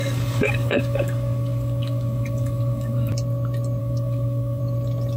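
Steady low electrical hum in a quiet room, with two brief faint sounds about half a second in.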